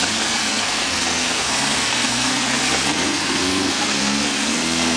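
A car driving slowly through deep floodwater: its engine runs under a steady hiss of rushing and splashing water. The engine note grows louder and rises a little about three seconds in.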